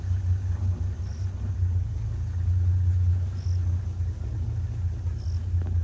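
A vehicle engine idling, a steady low rumble.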